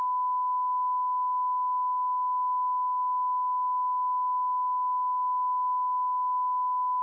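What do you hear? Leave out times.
Broadcast line-up test tone accompanying SMPTE colour bars: one steady, unwavering pure pitch held without a break.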